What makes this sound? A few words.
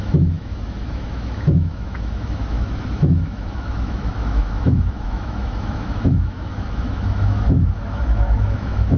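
thudding noise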